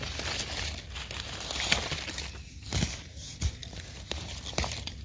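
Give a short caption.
Irregular rustling and crackling, with scattered sharp snaps, from hands digging and pulling termite mushrooms out of the ground.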